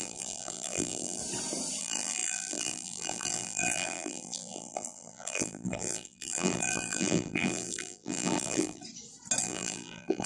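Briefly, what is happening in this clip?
Metal spoon clinking and scraping against a dish while eating, many short sharp clinks at irregular intervals, some ringing briefly.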